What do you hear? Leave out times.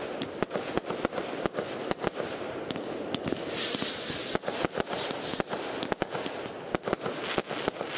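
Aerial fireworks going off in quick succession, a steady run of bangs and pops.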